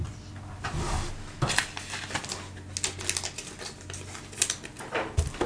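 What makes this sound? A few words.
card pack wrapper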